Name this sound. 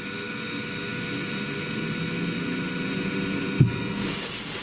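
air compressor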